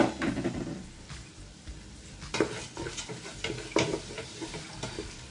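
Wooden spoon stirring sautéing onions with chopped ginger, garlic and green chilli in a stainless steel pot, knocking and scraping against the pot's metal sides at irregular moments, the loudest knock about a third of half a second in.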